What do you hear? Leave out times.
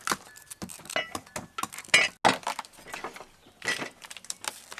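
Irregular crisp cracks, snaps and knocks of a cleaver chopping into a fibrous palm stem on a wooden chopping block, with the stem's layers being split and torn apart.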